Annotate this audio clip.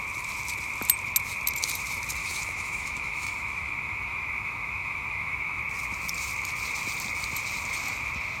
Soundscapes > Nature
Frogs in the night
countryside, dog, farm, field-recording, frogs, nature